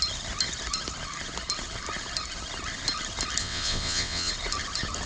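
Spinning reel being cranked to retrieve a lure: a soft mechanical whir with light, irregular ticks, over a low rumble.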